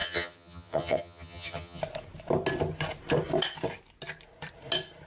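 Metal fork mashing ripe banana in a glass bowl: irregular clinks and taps of the fork against the glass as the banana is pressed smooth.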